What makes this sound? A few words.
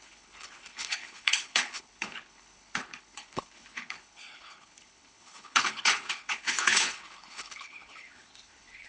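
cutlery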